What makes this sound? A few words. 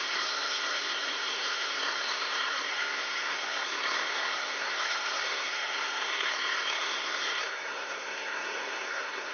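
wood lathe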